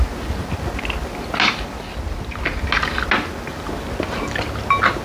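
Close-miked eating sounds: chewing and small mouth smacks from people eating rice and chicken igado by hand, with a few short sharp clicks, the loudest about one and a half and three and a half seconds in.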